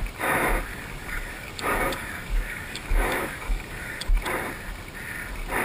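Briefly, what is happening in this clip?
Downhill mountain bike rolling down a dirt jump trail, heard from a helmet camera.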